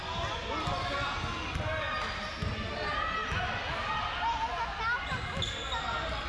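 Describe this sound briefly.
Indoor basketball game: a basketball bouncing on a hardwood gym floor, with a few short high squeaks, over steady overlapping chatter from spectators in the echoing hall.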